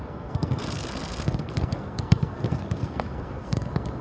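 Irregular thuds and sharp clicks of a football being kicked and touched on a grass pitch.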